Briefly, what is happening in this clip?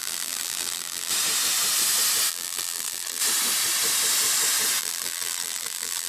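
Three Shay geared steam locomotives working together, their steam hissing steadily and growing louder as they draw near and pass.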